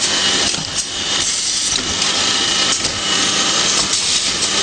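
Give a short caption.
Automatic paint brush finishing and packaging line running: a steady machine hum and whine with frequent irregular clicks and knocks from its moving parts.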